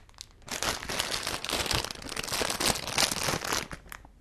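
Thin clear plastic bag crinkling as it is opened and handled by hand, starting about a second in and pausing briefly near the end.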